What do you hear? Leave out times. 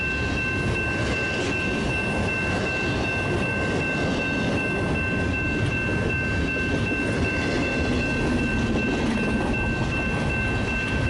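Union Pacific double-stack intermodal train's container well cars rolling past steadily, wheels rumbling and clattering on the rails. A steady high-pitched tone runs through it.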